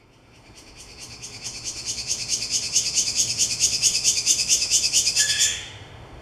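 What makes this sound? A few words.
animal call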